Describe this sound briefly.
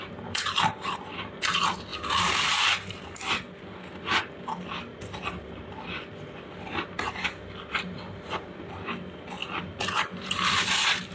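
Freezer frost being bitten and chewed close to the microphone: irregular crisp crunches throughout.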